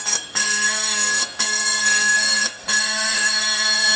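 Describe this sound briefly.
Dot-peen marking machine's stylus pin hammering on the rim of a metal flange, giving a steady buzzing tone.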